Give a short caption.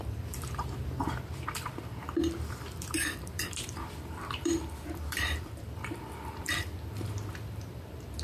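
Fork and knife clicking and scraping on a plate while spaghetti is chewed and slurped.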